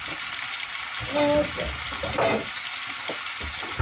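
Spare ribs sizzling in a frying pan, a steady hiss, with a sharp clack about two and a half seconds in and a heavy thump near the end.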